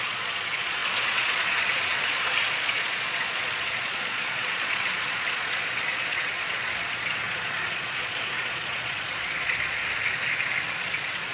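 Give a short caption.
Marinated beef steaks sizzling steadily in a hot ridged grill pan, frying on medium heat.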